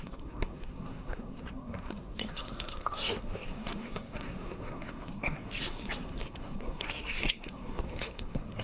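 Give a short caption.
Boiled eggshells crackling and snapping as they are peeled by hand, with close-miked clicks of fingernails on shell and bouts of chewing. A steady low hum runs underneath.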